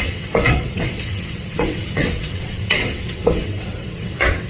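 Asparagus and baby carrots being stir-fried with garlic in a nonstick wok: a steady sizzle under a spatula scraping and clacking against the pan several times, the loudest clack right at the start.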